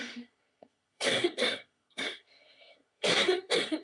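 A woman's coughing fit: about five loud, hard coughs in quick clusters, with breaths drawn in between, right up close to the microphone.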